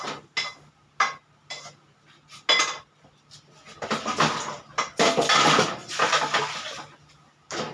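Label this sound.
wok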